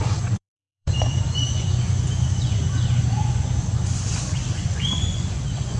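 Outdoor ambience: a steady low rumble with short, thin bird chirps and whistles at intervals. The sound drops out completely for under half a second about half a second in.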